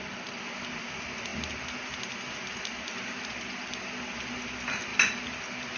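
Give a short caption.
Cooking oil heating in a non-stick frying pan, giving a faint steady sizzle with scattered small crackles.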